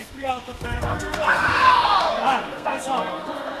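A long shout that rises and falls in pitch, about one and a half seconds in, over a few dull low thuds.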